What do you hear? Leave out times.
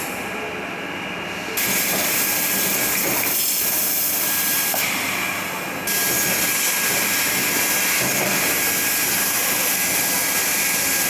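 CNC laser cutter cutting 2 mm stainless steel sheet: a loud, steady hiss from the cutting head.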